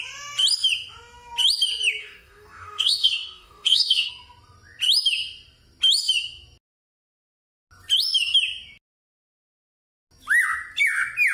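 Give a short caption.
White-rumped shama singing. It opens with a run of repeated sharp whistled notes and a lone note after a pause.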